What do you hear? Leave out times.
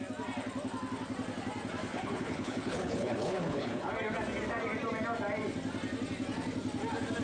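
Motorcycle engine revved up from idle.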